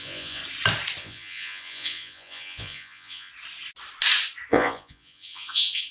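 Kitchen food-prep handling sounds: a few sharp clicks and taps, the loudest about three and a half seconds in and another just after, with fainter handling noise between.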